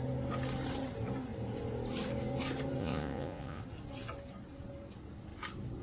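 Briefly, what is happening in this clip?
Insects trilling in one steady high-pitched note that drops out briefly a few times, with scattered light clicks and knocks over it.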